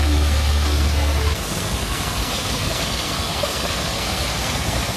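Fountain jets splashing into a stone basin, a steady rush of falling water. A low rumble runs underneath and cuts off suddenly about one and a half seconds in.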